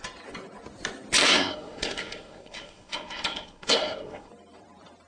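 A steel bandsaw blade is being handled onto the wheels and between the guides of a Delta 14-inch bandsaw. There are soft clicks and two metallic knocks, one about a second in and one about three and a half seconds in, and each rings briefly.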